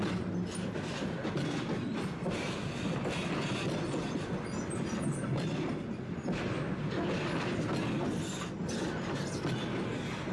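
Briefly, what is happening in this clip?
Railway wagons rolling directly over a microphone set between the rails: loud metallic wheel-on-rail noise with sharp knocks as the wheels pass.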